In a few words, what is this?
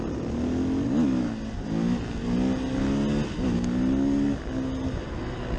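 dirt bike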